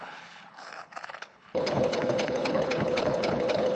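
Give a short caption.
Scissors snipping through tent canvas fabric.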